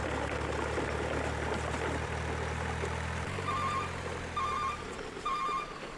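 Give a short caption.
Truck engine running.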